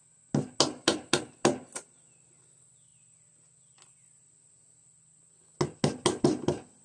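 Wooden baton striking the spine of a fixed-blade knife, driving it through small pieces of wood to split kindling. A quick run of about six knocks comes about half a second in, then after a pause a second run of about six near the end, roughly four blows a second.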